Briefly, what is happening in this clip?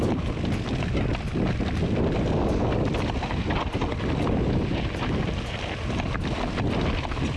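Mountain bike descending a loose, rocky dirt track: steady wind noise on the camera's microphone, with the tyres crunching over stones and many small knocks and rattles from the bike.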